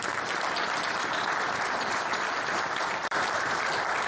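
An audience applauding in a hall, growing louder about three seconds in and stopping suddenly just after.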